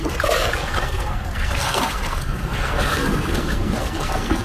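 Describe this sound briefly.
Shallow seawater sloshing and splashing around legs as someone wades through it.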